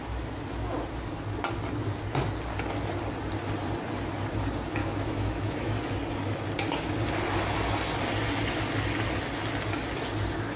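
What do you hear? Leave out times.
Wooden spatula stirring eggplant and chicken liver in a rice cooker's inner pot, with scraping and occasional sharp knocks against the pot, over the food sizzling as it cooks and a steady low hum.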